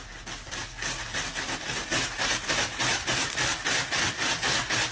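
A cat batting rapidly and repeatedly at a plastic bag, giving a rhythmic crinkling rustle of about five swipes a second that grows louder.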